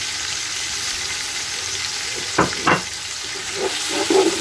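Fried onions and spices sizzling steadily in hot oil in a steel pot. A little past halfway there are two sharp knocks about half a second apart, and near the end a wooden spoon starts stirring and scraping through the mixture.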